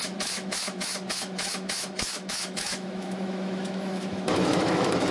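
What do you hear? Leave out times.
MIG welder stitch welding a sheet steel patch.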